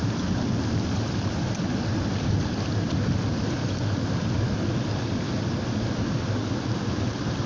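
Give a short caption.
Floodwater from an overflowing lagoon running steadily across a flooded road, a continuous rushing.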